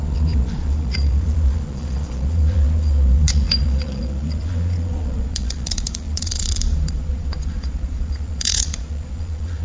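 Micrometer ratchet stop clicking as the spindle closes on a hardened steel parallel: a few single clicks, then two short runs of rapid clicking about five and a half and eight and a half seconds in, the ratchet slipping once the set measuring force is reached. A steady low hum runs underneath.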